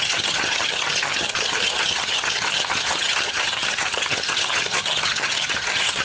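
Ice rattling hard inside a Boston cocktail shaker being shaken vigorously by hand, a fast, continuous rattle of ice against the tin, chilling a rum cocktail.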